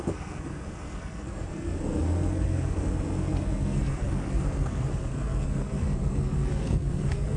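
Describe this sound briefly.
Car driving.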